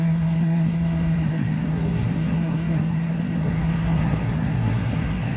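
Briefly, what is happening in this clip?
Kubota D905 three-cylinder diesel of a small Allmand TLB225 backhoe loader running steadily while the backhoe is worked.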